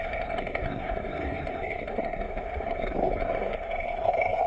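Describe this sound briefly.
Muffled underwater sound through a waterproof camera housing. A steady low rush and hum come from the boat's motor carried through the water, with a few faint clicks.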